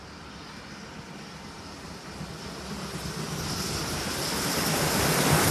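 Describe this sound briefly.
Steam locomotive hauling a train approaching at speed, its rumble growing steadily louder as it nears.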